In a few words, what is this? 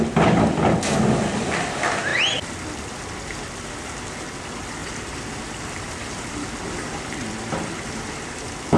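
diving splash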